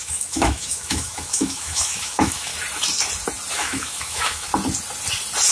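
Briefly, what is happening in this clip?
Wooden spatula stirring thick onion-tomato masala in a nonstick pan: faint, irregular scrapes and taps.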